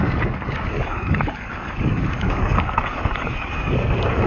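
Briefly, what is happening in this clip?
Mountain bike rolling fast down a wet dirt trail: a steady rumble of knobby tyres on soil, the bike rattling over bumps, and wind buffeting the helmet camera's microphone.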